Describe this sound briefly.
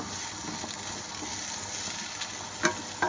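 Onion and carrot chunks sizzling steadily in a stone-coated wok.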